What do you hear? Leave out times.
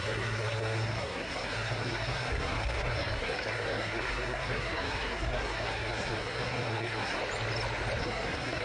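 Steady rush of a shallow trout stream running over gravel riffles.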